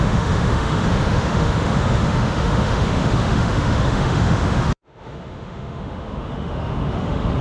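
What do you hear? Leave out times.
Rushing whitewater river rapids: a loud, steady rush of water.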